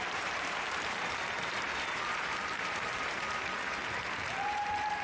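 Arena audience applauding steadily, easing off slightly near the end.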